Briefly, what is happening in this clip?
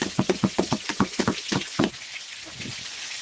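Stone pestle pounding toasted rice grains in a stone mortar.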